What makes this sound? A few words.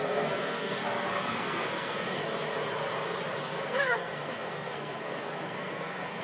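ambience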